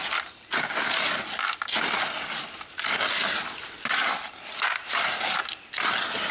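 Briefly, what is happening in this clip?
A garden trowel stirring gravel-laden Quikrete concrete mix in a plastic five-gallon bucket.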